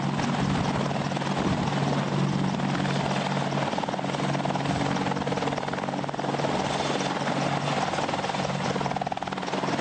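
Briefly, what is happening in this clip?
AH-64 Apache attack helicopter hovering low and lifting off close by. Its rotor and twin turboshaft engines make a steady, continuous noise.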